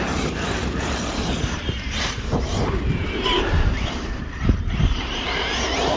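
Traxxas Sledge brushless RC monster truck running over rough ground, with steady rushing noise and scattered knocks. A louder rush comes near the end with a falling whine.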